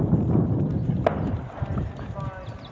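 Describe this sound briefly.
A horse trotting on turf, its hoofbeats soft and muffled.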